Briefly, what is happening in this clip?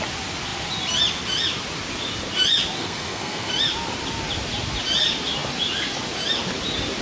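Birds chirping in many short, repeated high calls over a steady rushing noise.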